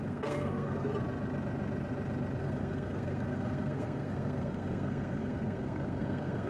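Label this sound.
tractor engine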